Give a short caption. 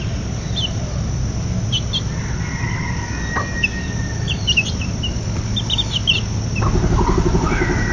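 Young chickens peeping in short, high chirps scattered throughout, with some clucking, over a steady high-pitched whine.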